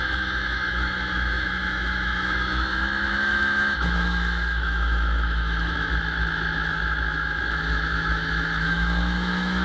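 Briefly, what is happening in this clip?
Sport motorcycle engine running hard, its pitch climbing steadily and dropping sharply at each gear change, several times over, over steady noise.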